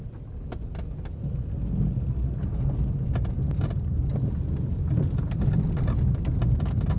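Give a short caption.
Vehicle driving on a loose gravel and cinder track, heard from inside the cabin: a steady engine and tyre rumble with many small clicks and ticks from stones and interior rattles.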